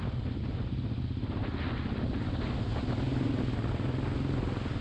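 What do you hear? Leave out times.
Sport quad (ATV) engine running as it is ridden over a rocky dirt track, its note rising and falling with the throttle.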